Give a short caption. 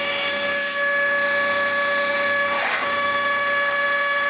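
Jointer-planer running steadily with a motor whine made of several fixed tones.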